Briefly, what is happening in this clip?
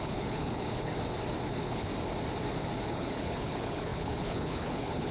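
Steady whir and hiss of running machinery, with two faint high-pitched steady tones over it.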